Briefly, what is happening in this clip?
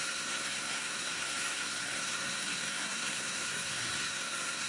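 Tormach PCNC 1100 spindle running steadily with a high whine while a turning tool cuts a spinning metal bar on the Duality Lathe attachment.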